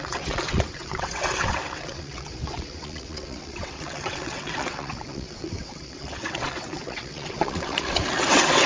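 Small sea waves washing in and splashing through a narrow rocky channel at the water's edge, surging louder near the end. Wind rumbles on the microphone underneath.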